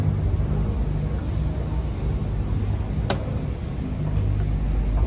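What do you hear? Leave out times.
Steady low rumble of background noise while walking through a station hall.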